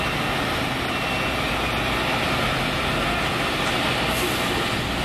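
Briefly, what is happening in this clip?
German fire engine two-tone siren (Martinshorn), its two notes alternating steadily.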